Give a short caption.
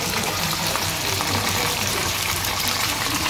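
Meatballs in tomato sauce cooking in a frying pan: a steady sizzle with many fine crackles.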